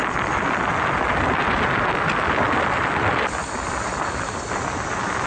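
Wind rushing over the microphone as a bicycle descends a mountain road at speed, easing slightly about three and a half seconds in.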